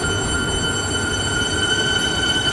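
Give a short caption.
Siemens Nexas electric multiple unit running slowly into the platform.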